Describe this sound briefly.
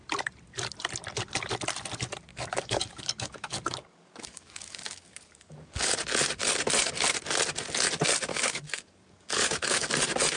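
Hands squeezing, kneading and stretching slime: dense, rapid wet clicking and crackling as air pockets pop, with some rubbing and squishing. The sound changes abruptly several times as one slime clip cuts to the next.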